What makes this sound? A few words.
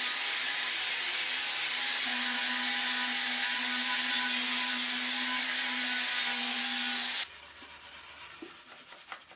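sander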